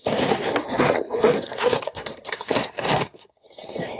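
Dry potting compost being scooped up with a plastic tub and poured into a glass tank: a run of irregular crunchy rustles, then a fainter rustle near the end.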